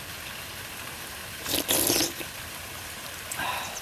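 A person slurping a runny soft-boiled egg out of its shell, one short slurp about two seconds in and a fainter one near the end, over a faint steady hiss.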